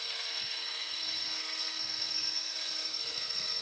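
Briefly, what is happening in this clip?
Radio-controlled scale Hughes 500 model helicopter in flight: a steady high-pitched motor whine over rotor noise, its pitch sweeping gently up and down as the model moves about.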